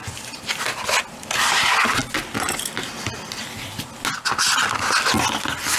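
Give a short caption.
A bone folder scoring and creasing black cardstock: repeated scraping strokes along the card, with paper rustling and light taps as the card is handled and its edges folded up.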